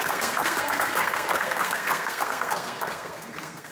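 Audience applauding, a dense patter of many hands clapping that thins out and fades over the last second.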